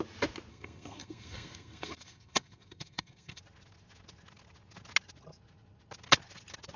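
Scattered sharp plastic clicks and knocks as interior trim panels are pried and pulled off a Tesla Model 3/Y dashboard, their retaining clips letting go. There are about eight separate clicks, the loudest one about six seconds in.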